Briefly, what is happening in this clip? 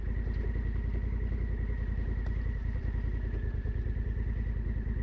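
Adventure motorcycle engine running under way on a dirt road, the revs rising and falling with the throttle several times.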